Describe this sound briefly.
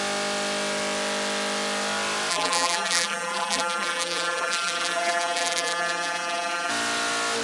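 Volvo B230 2.3-litre four-cylinder engine (Megasquirt fuel injection) running on an engine dynamometer. It runs steadily at low revs.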